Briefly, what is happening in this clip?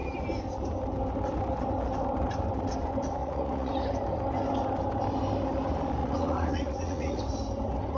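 Steady road and engine rumble inside a moving car's cabin, with faint, brief voices now and then.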